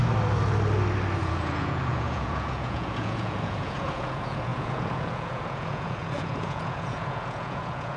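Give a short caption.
Pickup plow trucks working a snowy lot.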